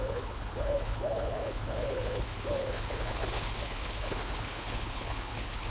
Sound effects > Natural elements and explosions
Birdsong,Wind Noise and Footsteps
Recorded in mono with an SE7
birdsong, nature, wildlife